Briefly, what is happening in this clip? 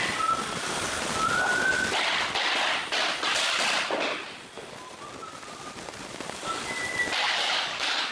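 Hammer striking a wooden tapping block against the edge of floor planks to knock the click joints tight, in quick runs of sharp knocks.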